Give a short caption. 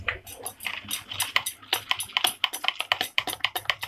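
A metal wire whisk beating a wet egg-and-spice marinade in a plastic bowl.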